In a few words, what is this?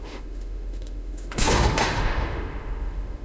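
air rifle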